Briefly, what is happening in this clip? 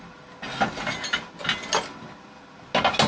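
Metal objects being handled, clinking and clattering in a string of irregular knocks.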